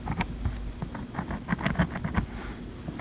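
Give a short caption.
Fine plastic nozzle of a squeeze bottle of relief paste scratching and tapping over textured canvas as a line is drawn.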